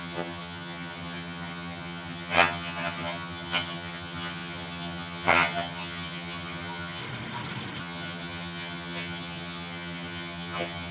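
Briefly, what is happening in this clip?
Sliced onions sizzling in oil in a metal pot, stirred with a steel spoon that scrapes and clinks against the pot: a few knocks early.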